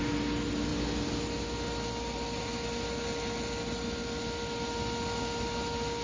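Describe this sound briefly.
Electric 4,800 CFM centrifugal fan of a pneumatic coffee conveyor running steadily, with a loud rush of air and a steady hum and whine over it, while conveying green coffee beans through the pipe.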